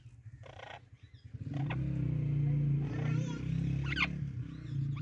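Parrots giving short chirps and squawks. About one and a half seconds in, a loud, low, wavering drone sets in beneath them and lasts to the end. It is the loudest sound, and a few more squawks come over it.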